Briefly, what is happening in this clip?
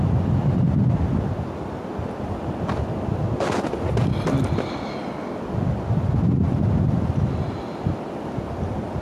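Wind buffeting the camera microphone in low rumbling gusts over a steady hiss.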